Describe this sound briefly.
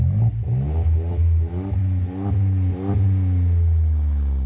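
Skoda Rapid TSI's turbo petrol engine breathing through free-flow pipes and an HKS exhaust muffler, revved in repeated blips, the pitch climbing and falling back, with a steady idle between the revs.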